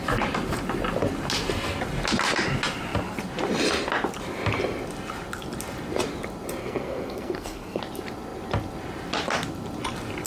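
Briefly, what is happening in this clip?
Eating sounds: chewing and mouth noises, with irregular clicks and scrapes of plastic forks against aluminium foil takeaway trays.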